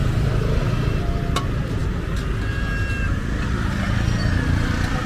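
City road traffic: a steady rumble of passing vehicles, with one sharp click about one and a half seconds in.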